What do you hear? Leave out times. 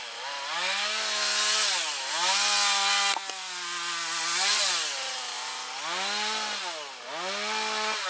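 Two-stroke chainsaw running at high speed.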